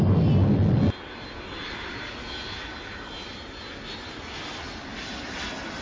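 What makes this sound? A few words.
jet airliner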